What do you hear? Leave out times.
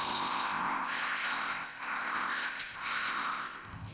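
Handheld electric marble cutter with a diamond blade cutting a wet marble floor strip: a steady, loud grinding hiss, its motor pitch rising and falling as the feed load changes.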